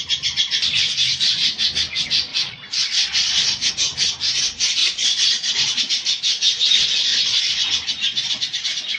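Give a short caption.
A cage of zebra finches calling.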